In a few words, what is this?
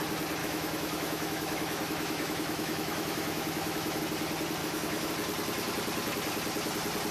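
stationary engine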